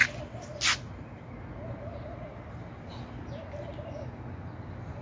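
A dove cooing repeatedly, a short wavy call about every second and a half, over a steady low background hum. Two sharp clicks come in the first second.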